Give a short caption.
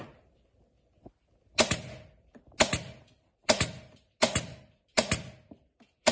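Pneumatic staple gun firing into a wooden saddle tree.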